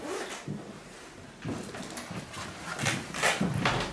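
Rustling and handling noise from a handheld camera being carried while walking, in a few short noisy bursts, the loudest near the end.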